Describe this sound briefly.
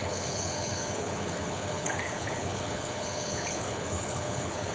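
Steady background hum and hiss with short, faint high-pitched chirps now and then and a couple of faint clicks.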